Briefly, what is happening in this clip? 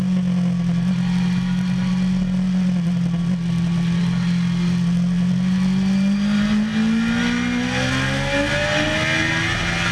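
Suzuki sport bike's engine running hard at speed, heard from on the bike.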